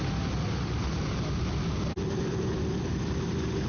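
Radial piston engines of WWII warbirds at taxi power, a steady propeller drone: first the PV-2 Harpoon's twin Pratt & Whitney R-2800 radials, then, after a brief cut about halfway, the B-17 Flying Fortress's Wright R-1820 Cyclone radials, with a steady hum in the drone.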